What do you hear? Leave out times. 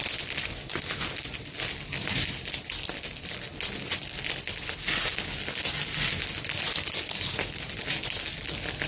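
Dry fallen leaves and grass rustling and crackling as they are scraped with a hand tool and trodden on, a steady run of irregular sharp crackles.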